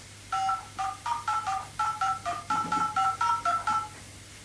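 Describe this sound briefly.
Mobile phone keypad beeping out DTMF touch tones as a number is dialed.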